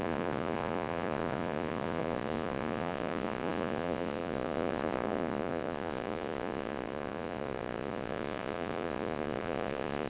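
Airbus H145M helicopter's twin turboshaft engines and rotors running steadily as it settles from a low hover onto the ground, the noise easing slightly in the second half.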